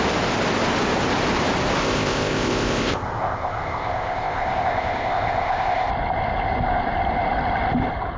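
Rushing mountain river, a steady full hiss of water. About two and a half seconds in it cuts off abruptly to a quieter, duller rush of water, with a couple of faint knocks near the end.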